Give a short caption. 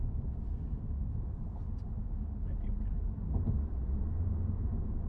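Steady road and tyre noise inside a Toyota's cabin at highway speed, a constant low rumble.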